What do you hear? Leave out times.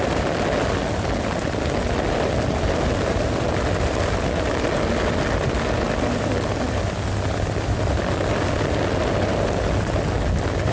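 Heavy rain pouring down steadily onto paving and street, a continuous even hiss of a downpour.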